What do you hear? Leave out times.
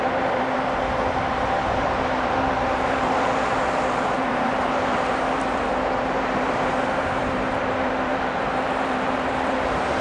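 Construction-site machinery running: a steady pitched drone over constant mechanical noise.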